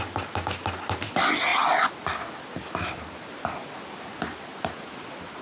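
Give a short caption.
Apple Pencil tip on an iPad screen fitted with a matte paper-like screen protector: scattered sharp taps and several short scratchy drawing strokes.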